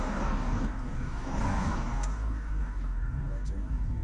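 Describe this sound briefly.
Steady low rumble of a car's engine and tyres heard from inside the cabin while driving on the road.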